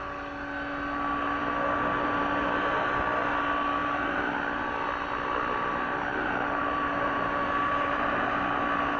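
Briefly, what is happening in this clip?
Electric T-Rex 500-clone RC helicopter spooling up, heard from its onboard camera.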